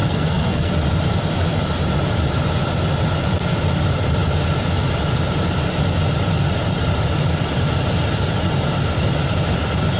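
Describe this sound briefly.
Steady low rumble heard inside a stationary car's cabin, with faint steady higher tones above it.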